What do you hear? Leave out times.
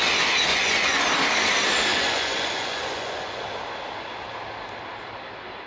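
SNCF TGV Réseau high-speed trainset 4530 passing close by.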